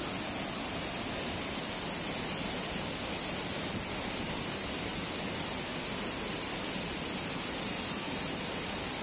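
Steady rush of water: a fast mountain river tumbling over rocks below a waterfall.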